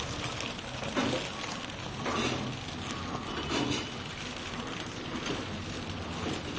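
Packing machine running, with sealed plastic packets dropping now and then onto a rustling pile in a cardboard box.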